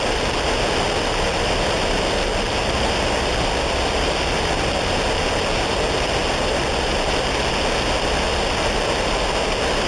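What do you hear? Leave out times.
Steady rushing background noise with no distinct events.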